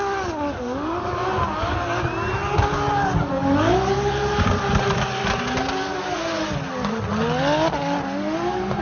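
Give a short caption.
Drift car's engine revving hard.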